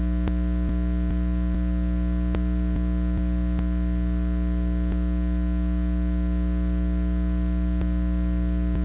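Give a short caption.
Steady electrical mains hum: a low, unchanging buzz with several higher overtones.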